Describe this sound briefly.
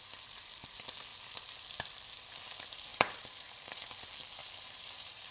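Bacon frying: a steady sizzling hiss with scattered sharp pops and crackles.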